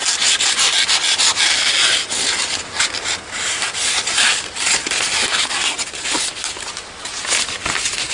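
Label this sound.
sandpaper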